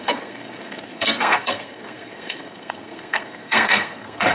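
Metal spoon stirring chicken pieces in cream sauce in a metal skillet: short, irregular scrapes and clinks against the pan.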